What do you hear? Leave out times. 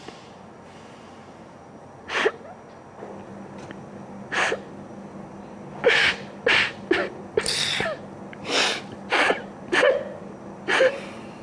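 A woman crying.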